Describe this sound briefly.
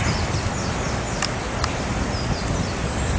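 Wind rustling through the treetops, with small birds chirping over it in short, high notes that repeat again and again, and a few sharper, louder calls.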